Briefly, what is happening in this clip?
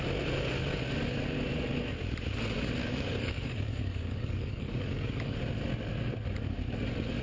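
Quad bike engine running as the ATV rides along a muddy track, heard from on board the machine, its pitch rising and falling a little with the throttle.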